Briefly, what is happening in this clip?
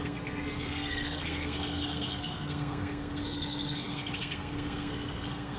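Several small songbirds chirping and singing in short, repeated bursts, over a steady low hum.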